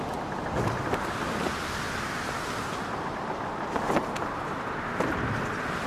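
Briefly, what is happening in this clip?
Steady rushing wind with a flag's cloth cracking and snapping a few times.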